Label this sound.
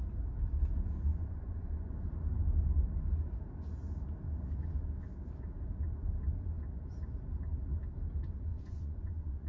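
car interior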